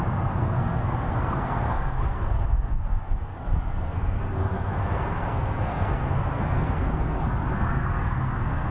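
Steady outdoor background rumble with a hiss above it, with no distinct events.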